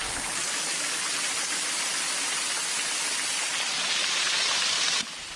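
Waterfall rushing: a steady hiss of falling water that drops suddenly to a quieter level near the end.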